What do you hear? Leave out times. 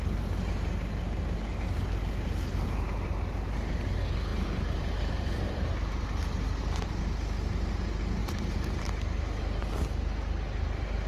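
Steady low rumble of road traffic at a level crossing.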